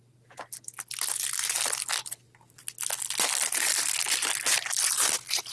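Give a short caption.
Plastic shrink-wrap being torn and peeled off a Blu-ray case, crinkling in two stretches.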